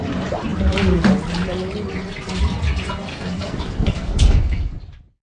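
Fast-flowing river water rushing and splashing against a concrete wall, with scattered splashes and knocks. It fades out to silence near the end.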